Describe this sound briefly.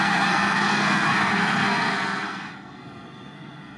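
Claas Jaguar forage harvester on Terra Trac tracks running as it drives, a loud steady engine and machine noise.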